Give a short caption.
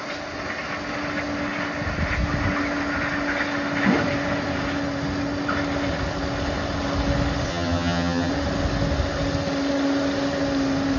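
Liebherr PR 746 crawler dozer running and working: a steady drone with a constant whining tone over a low rumble.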